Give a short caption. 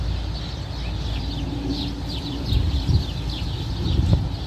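Many small birds chirping all at once, over strong wind buffeting the microphone as a heavy, gusty rumble.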